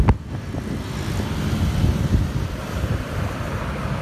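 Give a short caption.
Heavy wind rumble on the microphone of a motor scooter riding at about 50 km/h, mixed with road noise.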